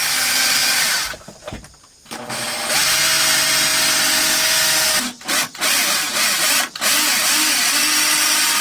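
Cordless drill drilling overhead in several runs, with a pause of about a second and a half near the start and two brief stops later.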